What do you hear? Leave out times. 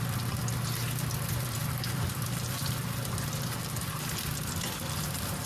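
Tomato slices sizzling and crackling in hot oil in a small nonstick frying pan on a gas burner.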